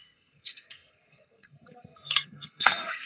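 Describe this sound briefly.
Wire whisk clicking and scraping against a stainless steel bowl as dry biscuit crumbs and powdered sugar are stirred, in scattered short strokes.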